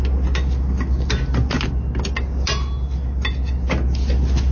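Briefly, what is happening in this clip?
Screwdriver levering against a rear brake caliper to push its piston back: scattered sharp metallic clicks and scrapes, over a steady low hum.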